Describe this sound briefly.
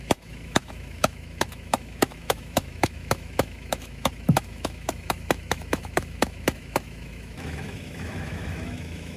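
A car's engine idling steadily while its tyre rolls slowly over objects on asphalt and crushes them.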